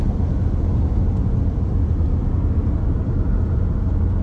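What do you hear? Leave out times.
A car driving at a steady speed: a low, even rumble of engine and tyres on the road, with no revving or change in pace.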